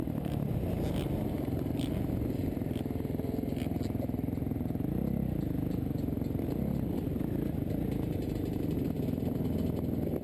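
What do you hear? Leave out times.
Motocross bike engine revving hard as it is raced.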